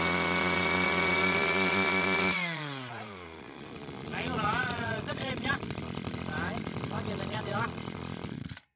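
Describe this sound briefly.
Small brush cutter engine running, cut by several abrupt silences.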